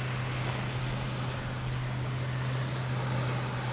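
A steady low drone, constant in pitch and level, over a faint even hiss.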